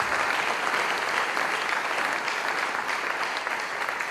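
Congregation clapping in sustained applause, slowly dying away toward the end.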